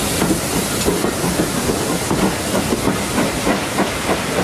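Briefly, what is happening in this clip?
Ex-GWR 2-8-0 steam locomotive No. 2857 moving off under the bridge with regular exhaust chuffs and steam hiss.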